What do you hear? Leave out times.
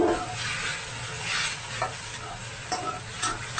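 Metal spatula stirring and scraping food around a hot wok over a steady sizzle of frying, with a few sharper clanks of the spatula on the wok now and then.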